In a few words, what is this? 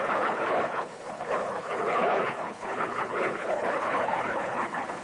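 jet engine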